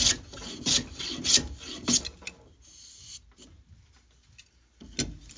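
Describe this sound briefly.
Restored metal hand plane shaving thin wooden strips.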